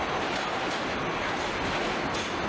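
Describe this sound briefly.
R46 subway train pulling into an elevated station.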